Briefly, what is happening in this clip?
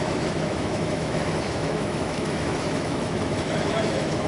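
YC520RY paper-cup printing machine running at speed, the paper web feeding through its rollers: a loud, steady machine noise with a constant hum.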